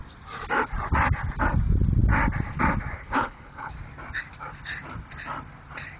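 Dog snuffling and sniffing with its nose pushed into the grass and dirt, rooting for a lizard, in a string of short bursts about two a second. A louder low scuffle comes about a half to two and a half seconds in.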